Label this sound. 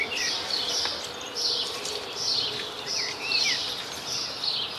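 bird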